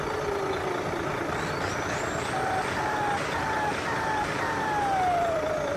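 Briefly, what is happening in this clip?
Big battery-powered RC ten-wheel truck running its simulated engine and jet-turbo sound: a steady loud drone under a turbo whine that winds down in pitch and spools back up several times.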